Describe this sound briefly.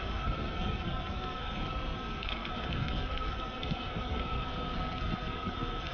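Wind buffeting a helmet or handlebar camera microphone over the rumble of bicycle tyres on a paved path, with a steady faint whine underneath.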